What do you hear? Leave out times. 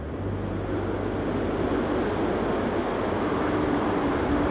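Avro Vulcan XH558's four Rolls-Royce Olympus turbojets at high power as the bomber begins a fast taxi run down the runway.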